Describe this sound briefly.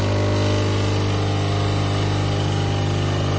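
Magimix Nespresso capsule machine's pump buzzing steadily as it brews an espresso.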